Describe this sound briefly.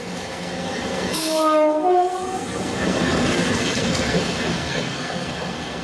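Class 66 diesel-electric locomotive running light, approaching and passing close at speed.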